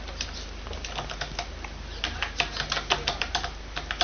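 Computer keyboard typing: a run of irregular keystrokes, busier in the second half, over a steady low hum.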